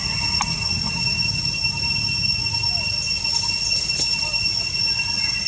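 Steady high-pitched whine of two constant tones over a low rumbling background, with one faint click a little under half a second in.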